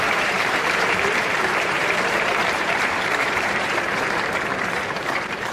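Arena crowd applauding, dying down near the end, with a few sharp clicks as it fades.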